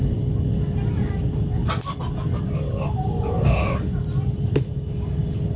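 Biting and chewing roasted corn on the cob, with a couple of sharp crunches, about one and a half seconds in and again near the end, over a steady low rumble.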